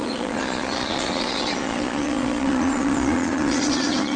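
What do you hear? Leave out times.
Outdoor paddock ambience.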